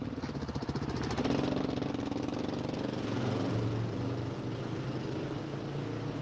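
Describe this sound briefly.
Enduro motorcycle engine running under way, heard from a camera mounted on the bike.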